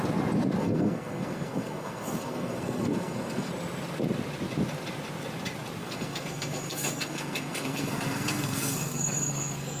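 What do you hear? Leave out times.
Road and engine noise of a moving vehicle heard from on board, with wind buffeting the microphone.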